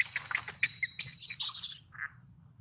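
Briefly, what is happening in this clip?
Baby long-tailed macaque crying.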